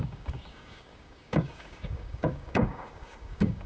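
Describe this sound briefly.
Wooden knocks and taps, about a dozen at irregular intervals, some in quick pairs, as wooden window trim boards are handled and set against a log cabin wall.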